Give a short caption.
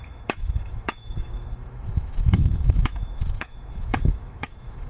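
Cold Steel Latin machete chopping into a wooden branch.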